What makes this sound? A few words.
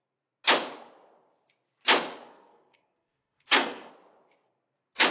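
rifle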